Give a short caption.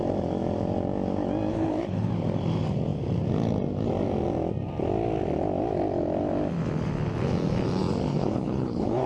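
YCF SP3 pit bike's single-cylinder four-stroke engine racing at close range, its pitch climbing and dropping again and again as the throttle is opened and closed and the gears change.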